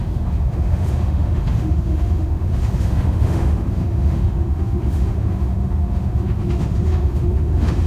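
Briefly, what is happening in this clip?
Cabin noise inside a moving bus: a steady low rumble from the drive and road, with a faint steady hum and a few light rattles.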